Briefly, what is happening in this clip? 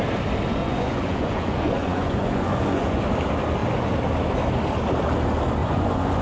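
Outboard boat motor idling, a steady low hum under a wash of wind and water noise.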